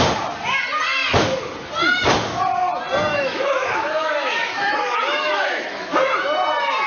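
A wrestling referee's hand slapping the ring mat three times, about a second apart, counting a pinfall, with a crowd of voices yelling throughout.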